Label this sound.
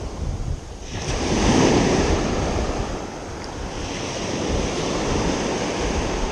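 ocean waves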